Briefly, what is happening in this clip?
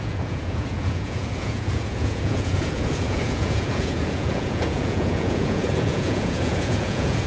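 Freight train rolling past, its tank cars and covered hopper cars clattering over the rail joints.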